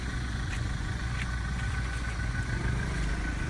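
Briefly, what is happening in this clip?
Pickup truck engine running steadily with a low rumble.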